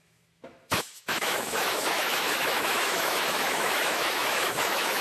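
Compressed-air blow gun blowing sanding dust off scuffed bodywork: two short puffs about half a second in, then a long, loud, steady hiss of air.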